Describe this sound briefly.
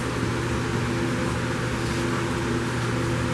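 A steady low machine hum over an even hiss, like a fan or air-handling unit running in the room.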